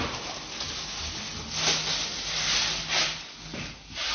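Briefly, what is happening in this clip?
Soft rustling of plastic wrapping as a speaker grille is handled, in a few short bursts.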